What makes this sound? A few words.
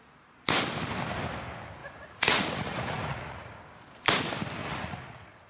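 salute gun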